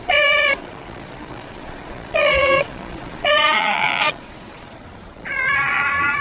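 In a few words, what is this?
otter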